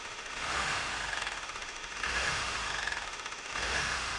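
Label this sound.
scooter engine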